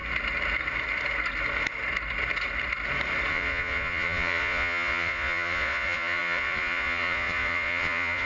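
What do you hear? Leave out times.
Dirt-track race car's engine running hard under racing load, heard from inside the cockpit, loud and steady with wind and chassis noise.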